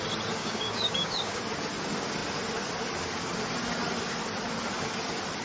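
Tiered forest waterfall cascading over rock ledges into a pool: a steady, even rushing of water, with a few short high chirps in the first second and a half.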